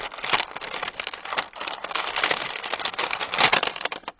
Sound effects > Objects / House appliances
ice cubes movement in tray5
cubes, ice, tray